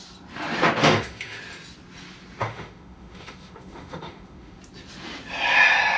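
Hand tools and the steel exhaust header being handled while the stock exhaust and O2 sensor are worked loose: scattered metallic clicks, knocks and scrapes, with a longer hiss about a second long near the end.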